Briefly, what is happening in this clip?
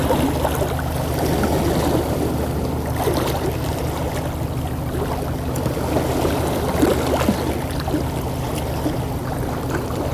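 A fishing boat's engine running with a steady low hum, with water sloshing against the hull.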